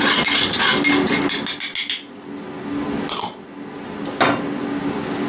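A spoon clinking and scraping rapidly against a small glass dish held over a stainless steel mixing bowl, knocking out seasoning that has stuck to it. This runs for about two and a half seconds, and then come two single clinks about a second apart as the glass dish is put down.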